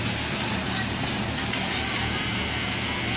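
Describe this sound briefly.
Electric fabric cutting machine running with a steady low motor hum.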